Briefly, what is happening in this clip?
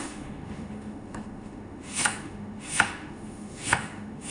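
Kitchen knife slicing a red onion on a wooden cutting board: separate single cuts, each a short knock of the blade through the onion onto the board.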